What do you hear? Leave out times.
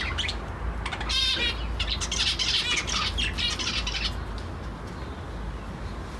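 Mixed aviary flock of budgerigars and zebra finches calling: a steady stream of short chirps and calls.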